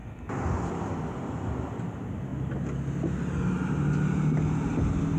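A van's engine running as it drives past on the street, with a low steady hum through the middle and a couple of sharp knocks.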